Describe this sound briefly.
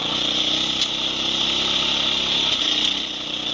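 Husqvarna 501 Enduro's single-cylinder four-stroke engine under way on a trail, its note rising and falling with the throttle, with several rising sweeps as the bike accelerates.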